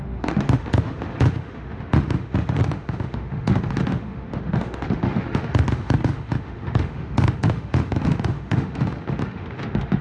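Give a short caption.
Loud, continuous fireworks barrage.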